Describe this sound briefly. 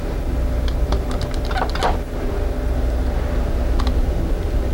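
Nylon zip-tie tails being cut off with a utility knife: scattered small clicks and snips.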